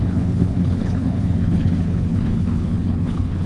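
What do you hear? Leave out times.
Boat engine running steadily at idle: a low, even hum that does not change.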